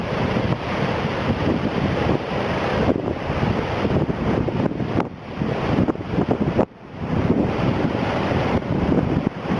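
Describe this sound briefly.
Heavy storm surf from a hurricane's swell breaking and washing over rocks, mixed with strong wind buffeting the microphone. It is a loud, steady rush with a few brief drops.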